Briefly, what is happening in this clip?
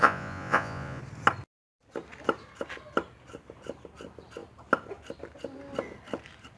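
Cleaver cutting a peeled root on a thick wooden chopping board, each stroke a sharp knock of the blade on the wood.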